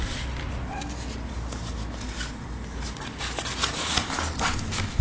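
Rustling and crackling of a self-adhesive vinyl sheet and its paper backing being handled and peeled apart, busiest in the second half, with a dull thump near the end.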